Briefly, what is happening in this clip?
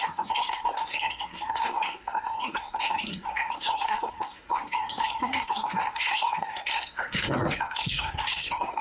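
Soldering work on a TV main board: constant small crackles, clicks and taps under a steady high-pitched whine.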